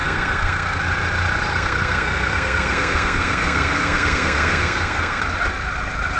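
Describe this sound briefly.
Go-kart engine running at speed, heard from the driver's seat, its note rising and falling a little as the kart speeds up and slows for the corners, over a constant low rumble.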